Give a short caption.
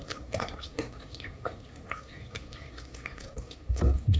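Spatula stirring and beating soft cream cheese in a glass bowl.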